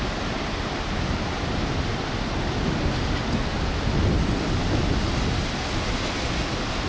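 Wind buffeting the microphone over a steady rush of noise from the Bhote Koshi river rapids far below.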